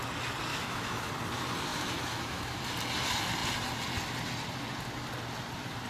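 Gusty storm wind rushing, with rain hissing, swelling to a stronger gust about three seconds in. A steady low hum runs underneath.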